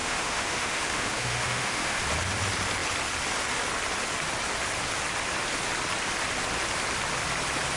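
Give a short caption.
Many water jets of a fountain splashing down into its pool.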